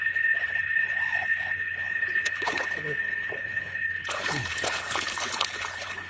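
A hooked peacock bass thrashing and splashing at the water's surface beside the boat, starting suddenly about four seconds in and going on to the end.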